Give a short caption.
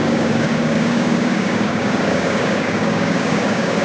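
Motorcycle engine running steadily at road speed, with wind rushing over the microphone.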